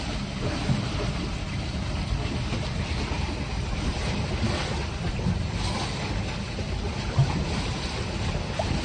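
Steady wind noise on the microphone with water washing past the hull of a catamaran under way on quiet electric motors, with no engine sound.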